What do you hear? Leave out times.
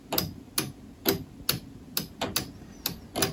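Two 3D-printed mechanical wall clocks ticking, their escapements beating out of step so the clicks fall unevenly, over a faint steady low hum.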